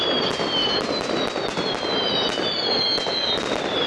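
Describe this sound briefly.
Fireworks display: a rapid stream of bangs and crackles from aerial shells.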